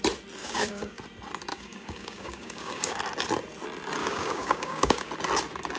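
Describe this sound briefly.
Plastic wrapping on a Pokémon card box being torn and crinkled as the box is opened.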